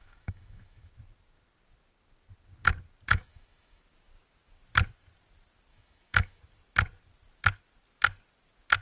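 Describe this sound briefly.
Paintball marker firing.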